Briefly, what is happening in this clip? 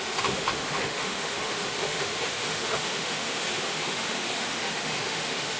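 JCB backhoe loader's diesel engine running steadily, heard from inside the cab as the backhoe levers are worked, with a few short knocks.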